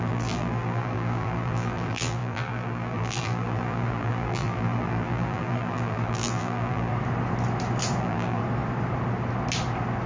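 Fingers picking and peeling a plastic shrink seal off the cap of a small bottle: scattered sharp crinkles and snaps, loudest about two seconds in and again near the end, over a steady low room hum.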